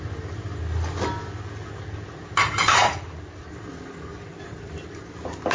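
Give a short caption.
Metal spoon scraping and clinking against a metal cooking pot as raw mutton, onion and spices are stirred together. The strokes come in irregular runs.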